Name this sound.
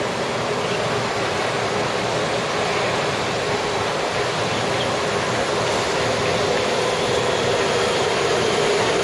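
train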